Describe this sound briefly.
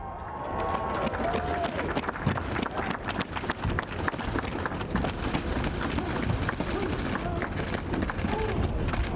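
Outdoor ambience.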